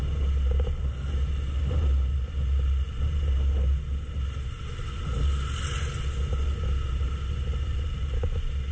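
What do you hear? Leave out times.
Yamaha YZF-R3 ridden at a steady cruise: heavy wind rumble on the camera mic over the bike's parallel-twin engine.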